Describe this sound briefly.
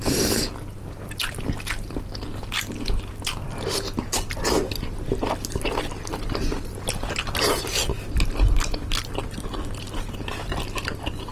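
Two people chewing and biting food close to the microphone, mostly boiled pork leg and rice, with irregular clicks and crunches throughout.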